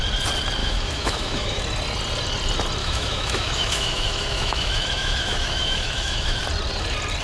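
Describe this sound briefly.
Traxxas TRX-4 Sport RC crawler's electric motor and gears whining, the pitch rising and falling with the throttle, with a couple of sharp clicks.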